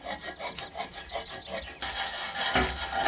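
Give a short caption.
Steel wool scrubbing the brass base of a kerosene stove by hand in rough rubbing strokes, broken by abrupt cuts.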